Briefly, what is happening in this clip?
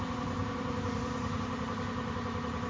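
Compressed-air paint spray gun hissing as it sprays, over the steady hum of an air compressor.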